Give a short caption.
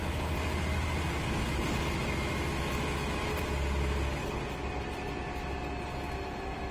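Scania CN94UB Omnicity single-deck bus on the move, heard from inside the saloon: a deep diesel engine drone that swells and eases several times as the bus pulls and lifts off, over steady road noise.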